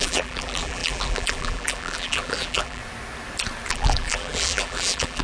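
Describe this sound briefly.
Close-miked chewing and biting of fried food, with scattered sharp clicks and crunches.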